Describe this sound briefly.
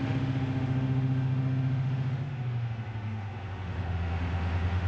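Dubbed recording of a full-size diesel locomotive engine running steadily.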